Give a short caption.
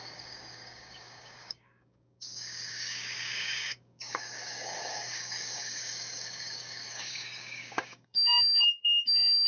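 Canned smoke aerosol hissing into a smoke detector's chamber in several long sprays with brief breaks.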